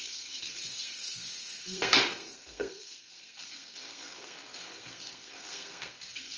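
Kitchen faucet running steadily into a sink, the stream splashing over hands being rinsed under it. A brief louder burst comes about one and a half seconds in.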